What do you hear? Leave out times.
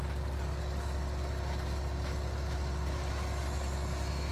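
Heavy diesel engines of concrete mixer trucks running steadily, a loud deep rumble with a faint steady whine over it.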